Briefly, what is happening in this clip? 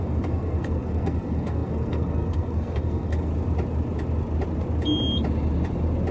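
Heavy truck engine idling steadily with a low, even hum.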